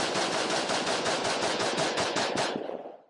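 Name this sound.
rifle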